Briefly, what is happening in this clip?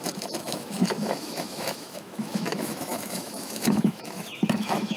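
Old drawn beeswax comb being scraped off a wooden frame's partial foundation with a hand scraper: irregular scraping strokes and small crackles and clicks as the wax breaks away.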